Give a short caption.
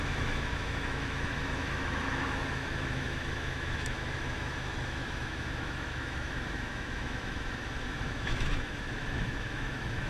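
Yamaha FZ-07's 689 cc parallel-twin engine running steadily while riding, with air rushing past the microphone.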